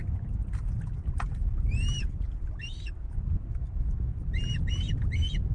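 Osprey calling: five short, sharp whistled calls, one about two seconds in, another a second later, then three in quick succession near the end, over a steady low rumble.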